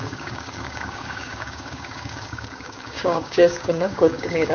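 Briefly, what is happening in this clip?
Chicken curry gravy simmering in a kadai: a steady bubbling hiss with a few small pops.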